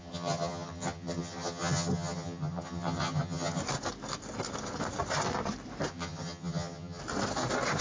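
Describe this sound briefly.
Handling noise as cable ties are threaded through a polycarbonate wheel disc and the bicycle spokes and pulled tight: irregular clicks, short ratcheting runs and rustles of the stiff plastic sheet, in scattered bursts with a few sharper clicks.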